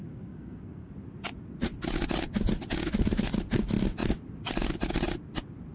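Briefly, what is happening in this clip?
Computer keyboard typing in quick bursts of keystrokes separated by short pauses.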